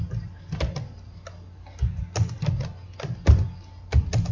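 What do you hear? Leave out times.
Typing on a computer keyboard.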